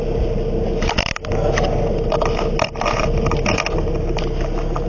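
Knocks, scrapes and rustles of an action camera being handled close up on its mount. The loudest knock comes about a second in, with more between about two and three and a half seconds in, over a steady low hum.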